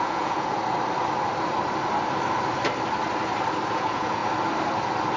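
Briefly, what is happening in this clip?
Steady street traffic noise.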